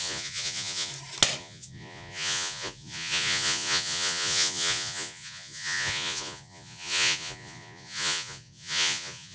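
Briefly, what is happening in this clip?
A soft, stretchy squishy toy being squeezed and kneaded in the hands.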